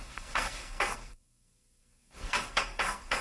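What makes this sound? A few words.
chalk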